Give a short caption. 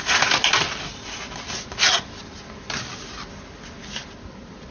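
Paper and card stock rustling, sliding and crinkling as an envelope is opened and a pop-up card is pulled out and handled, with scattered light taps. It is faint.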